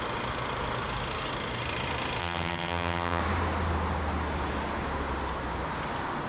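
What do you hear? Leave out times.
Street traffic: the steady noise of passing road vehicles.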